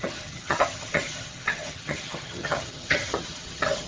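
Knife chopping green beans on a plastic cutting board: about a dozen sharp, irregular taps, two or three a second.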